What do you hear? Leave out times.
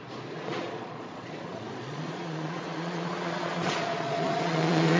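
Rally car approaching flat out on a gravel stage, its engine note held high and growing steadily louder as it nears, over the rush of tyres on gravel.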